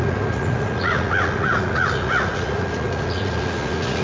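A crow cawing five times in quick succession about a second in, over a steady low hum.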